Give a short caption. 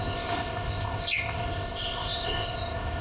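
Birds calling.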